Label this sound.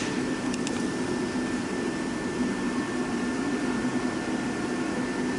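machine hum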